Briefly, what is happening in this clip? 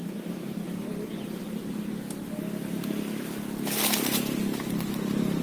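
A motorcycle engine running steadily.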